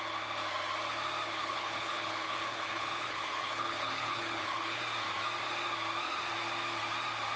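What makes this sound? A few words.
motorcycle engine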